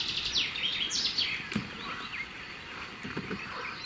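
A small bird singing: a quick run of high falling notes in the first second and a half, then fainter chirps, over a steady outdoor background hiss. A few soft low knocks come near the middle.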